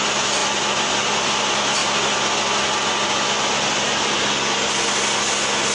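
Steady hiss of air with a faint low hum from a DIMET cold gas-dynamic spraying unit that has just been switched on, rising a little near the end.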